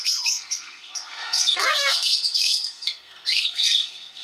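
Many small birds chirping and chattering together, a constant overlapping twitter, with a louder squawk of rapidly wavering pitch about one and a half seconds in.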